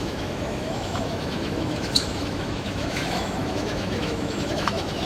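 Pigeons cooing softly over a steady low background noise, with one sharp click about midway.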